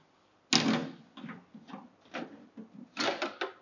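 Plastic parts of an automatic orange-juicing machine being opened up and handled for cleaning: a sharp clack just under a second in, then a run of lighter knocks and clicks.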